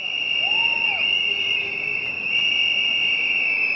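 A loud, steady high-pitched whine: one unwavering tone with fainter overtones above it, over faint background noise.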